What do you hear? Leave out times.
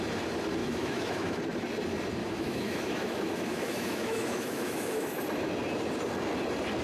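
Freight cars of a long mixed freight train rolling past on steel wheels: a steady rumble with clickety-clack over the rail joints and a few faint high wheel squeals.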